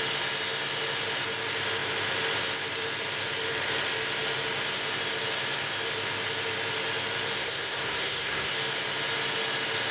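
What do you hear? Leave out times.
Belt grinder running steadily while steel is ground against the abrasive belt, throwing sparks.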